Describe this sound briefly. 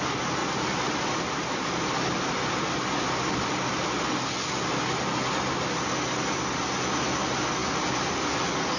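NC lathe running, its spindle spinning a workpiece while the tool cuts it into a rounded shape: a steady cutting hiss with a thin high whine over it.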